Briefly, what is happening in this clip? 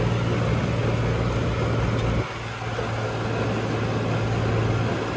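Mahindra tractor's diesel engine running while the tractor is driven.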